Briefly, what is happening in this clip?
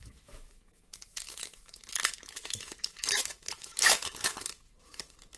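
Foil wrapper of a Panini Certified basketball card pack being torn open and crinkled by hand.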